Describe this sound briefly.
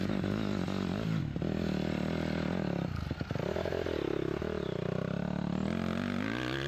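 Off-road dirt bike engine running and revving, its pitch rising and falling as the rider works the throttle over rough ground.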